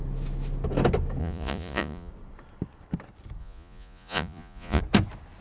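Vehicle engine idling, then shut off about one and a half seconds in, followed by a series of sharp clicks and clunks.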